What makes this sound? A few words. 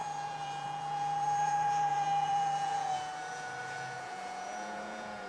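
ducted fan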